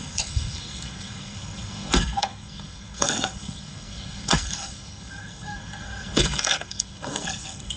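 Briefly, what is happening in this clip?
Long-handled hoe chopping into dry ground.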